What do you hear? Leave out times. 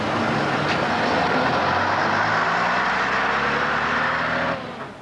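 Diesel engine of a double-decker bus running close by as the bus pulls past, a steady engine hum under loud road noise.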